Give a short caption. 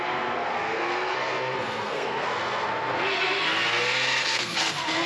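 Cars drifting: engines revving up and falling back again and again over the continuous screech of sliding tyres.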